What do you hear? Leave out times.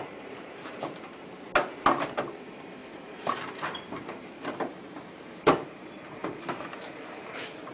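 Zinc flashing pieces being handled and slotted together: irregular knocks and rattles of the sheet zinc.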